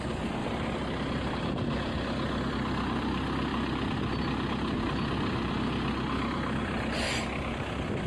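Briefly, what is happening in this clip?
An off-road 4x4's engine running steadily.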